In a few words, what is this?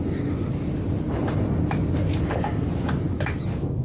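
tools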